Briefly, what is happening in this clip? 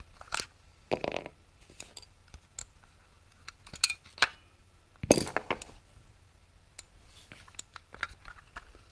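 Small plastic clicks, snaps and scrapes from a Logitech wireless mouse being handled, as its battery cover is pried off and the shell is turned over in the hands.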